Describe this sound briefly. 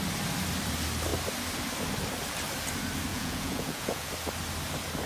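Boat running on open water: a steady low engine drone under the rush of its churning wake, with wind buffeting the microphone.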